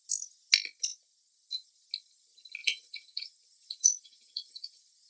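Thin, high metal clicks and clinks at irregular intervals, a dozen or so, as flat steel bars for a leg vise's crossed linkage are handled and fitted together.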